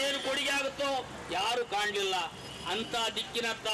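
A man making a speech in Kannada into a handheld microphone.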